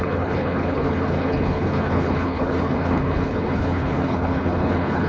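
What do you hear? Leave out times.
Outboard motor of a long wooden river canoe running steadily under way, a constant droning hum.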